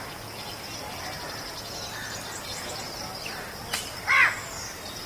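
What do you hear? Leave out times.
Bird calls over outdoor ambience.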